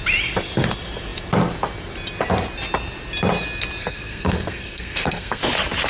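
A series of soft knocks, about one a second, and a few faint high chirps in the middle.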